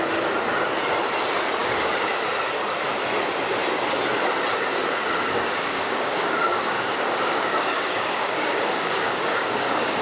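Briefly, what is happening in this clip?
Long freight train of empty two-level car-transport wagons rolling past at speed: a steady loud rumble of wheels with clickety-clack over the rail joints and a thin squealing ring from the wheels at times. The sound rises quickly as the train arrives.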